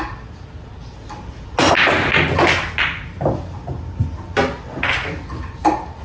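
Pool break on a 9-foot table: a loud crack as the cue ball smashes into the seven-ball rack about two seconds in, followed by a quick clatter of balls striking each other and the cushions. Several separate clicks and knocks follow as the scattered balls keep running.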